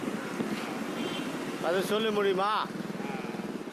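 Road traffic passing close by, a steady rumbling engine noise, with a man's voice speaking briefly about halfway through.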